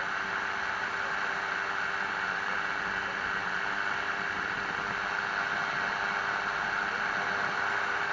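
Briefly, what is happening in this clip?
Microlight aircraft's engine and propeller droning steadily in flight, mixed with a heavy rush of air over the microphone.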